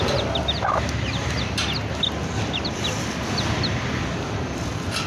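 Young chicks peeping: many short, high cheeps scattered through, thinning out in the second half, with one brief, lower cluck from the hen about a second in.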